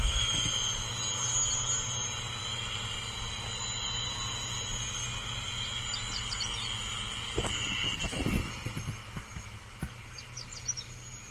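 Rural summer field ambience: insects chirping steadily in thin high bands over a low steady hum, with a few bumps of wind on the microphone near the start and about seven and a half seconds in.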